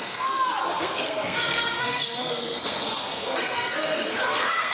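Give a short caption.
A basketball game in a gym: a ball bouncing on the hardwood floor amid many overlapping voices of players and spectators calling out, all echoing in the large hall.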